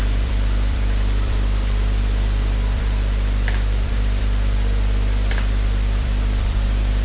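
Steady low electrical mains hum with its overtones, under a faint hiss, with a couple of faint light ticks partway through.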